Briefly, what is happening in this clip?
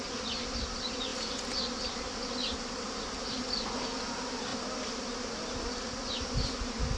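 Honeybees buzzing in flight around the entrances of a row of hives: a steady, many-voiced hum of foragers coming and going, many returning with pollen.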